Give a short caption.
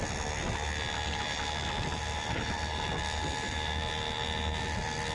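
Steady road noise and wind rushing past the microphone from a vehicle moving along a highway, with an engine running underneath as a low rumble.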